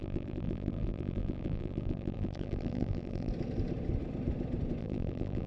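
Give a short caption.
Dirt bike engine idling steadily, heard close up from the bike.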